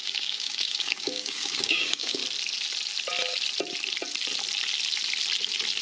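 Browned pork rib pieces sizzling in hot fat in an aluminium pot, with a metal spoon scraping and clicking against the pot as the ribs are lifted out.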